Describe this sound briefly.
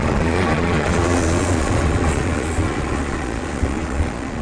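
Joso Line diesel railcar running on the track.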